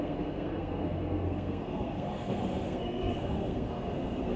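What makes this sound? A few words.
ambient rumble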